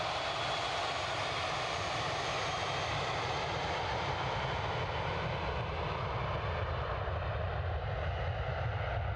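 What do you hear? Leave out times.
Dassault Falcon 7X's three Pratt & Whitney Canada PW307A turbofans running up for take-off: a steady jet whine.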